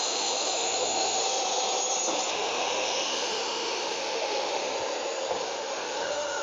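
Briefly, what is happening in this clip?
A Maktec 2000-watt saw with a 7-inch, 100-tooth aluminium-cutting blade running steadily as it saws through beef bone and meat.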